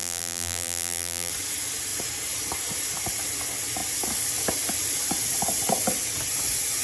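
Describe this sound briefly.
Cooked red beans sizzling with a steady hiss in hot lard and fried garlic in a frying pan, with scattered small pops.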